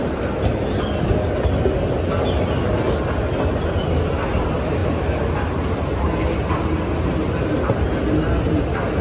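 Steady low rumbling noise with a few faint clicks.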